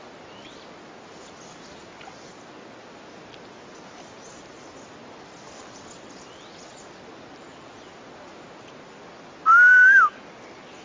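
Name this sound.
water splashing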